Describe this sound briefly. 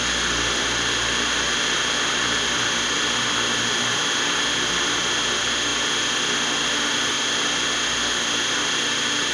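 Radio-controlled helicopter's motor and rotor heard from a camera mounted on it: a steady high whine over a rushing noise.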